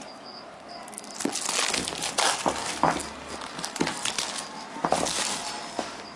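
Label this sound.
plastic wrap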